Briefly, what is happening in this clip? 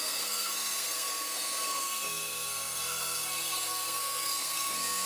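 FABTEC BS 312 bandsaw cutting through a block of wood: a steady, high-pitched rasping hiss with a thin whine from the running blade and motor.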